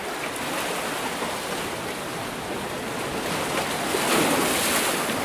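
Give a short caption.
Ocean surf.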